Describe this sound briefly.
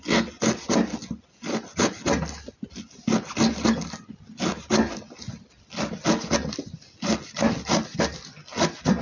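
Kitchen knife chopping a bundle of pumpkin leaves.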